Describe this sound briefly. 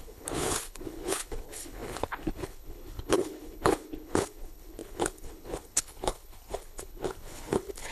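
Close-up crunching of crumbly green frozen sweet ice, scooped with a metal spoon and bitten and chewed, many sharp crunches in quick succession.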